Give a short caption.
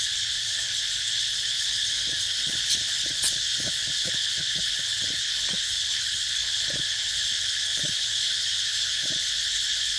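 Steady, even drone of an insect chorus, crickets or cicadas, in two pitches, one high and one lower.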